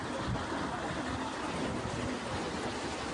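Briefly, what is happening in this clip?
Tractor-driven two-row potato combine harvester running in the field: the tractor's engine under the steady clatter and rush of its digging blade, conveyors and separating belts, a dense even noise with no let-up.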